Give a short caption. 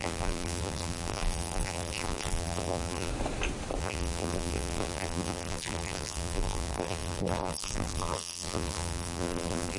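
Close-miked chewing of a mouthful of cheese sausage and rice: soft wet mouth clicks and smacks.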